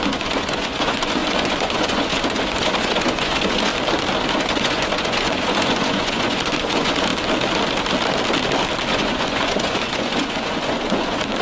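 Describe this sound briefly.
Steady rain on window glass: an even hiss of rainfall with many small raindrops tapping against the pane.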